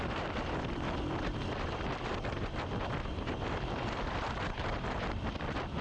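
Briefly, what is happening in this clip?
Motorcycle engine running at a steady cruise under heavy wind buffeting on the microphone.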